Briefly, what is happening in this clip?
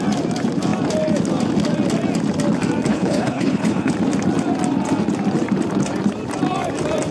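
Crowd of spectators talking and calling out, over a dense clatter of quick taps.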